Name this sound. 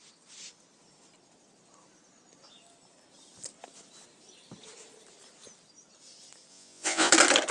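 rustling noise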